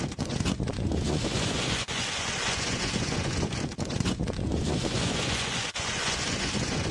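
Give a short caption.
Heavy wind buffeting the microphone over a 100-shot repeating firework cake firing its fans of shots.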